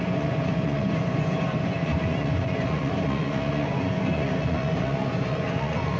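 Steyr Profi 6125 tractor's diesel engine running steadily under load while pulling a plough, heard from inside the cab, with a steady whine on top of the low engine drone.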